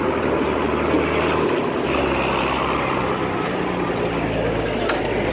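Mercedes-Benz Unimog diesel engine running under load, heard from the open cargo bed, with a steady rushing noise over it. The engine note shifts about two seconds in.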